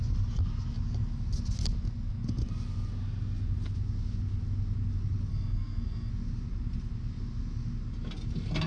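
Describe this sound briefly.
Ford 8N tractor's four-cylinder flathead engine running steadily on a newly fitted replacement carburetor. A few sharp clicks and knocks sound over it.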